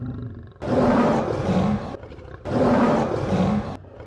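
Lion roaring twice, each roar about a second long with a short gap between, after a quieter low rumble.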